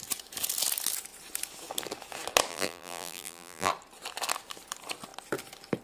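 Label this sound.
plastic wrapper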